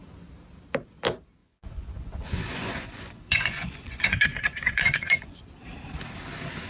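Wooden-handled carving chisels and knives clinking and rattling against one another as a hand rummages through a woven basket of tools, with rustling of the basket before and after. Near the start there are two sharp taps as the carved avocado seed is set down on a wooden block.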